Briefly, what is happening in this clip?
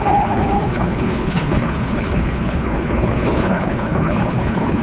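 Taiwan High Speed Rail 700T train running through a tunnel, heard from inside the passenger car as a steady rumble.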